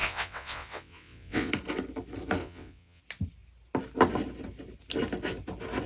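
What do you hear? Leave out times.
Plastic snack packets crinkling and tearing open, in several long stretches with pauses between. Between them come light clicks as sandwich cookies and sweets are set into a wooden platter.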